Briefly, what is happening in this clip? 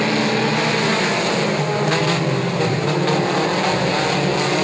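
A pack of four-cylinder mini stock race cars running at racing speed on a dirt oval, several engines droning together.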